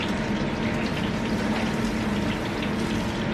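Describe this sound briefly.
Oatcake rolls deep frying in a deep fat fryer: hot oil bubbling and sizzling steadily with small crackling pops, over a constant low hum.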